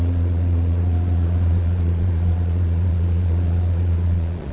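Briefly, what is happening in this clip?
Interior running noise of a Scania CityWide LF 12 CNG low-floor city bus on the move: a steady low drone from its compressed-natural-gas engine and the road, with fainter whining tones that glide up and down as the bus speeds up and slows.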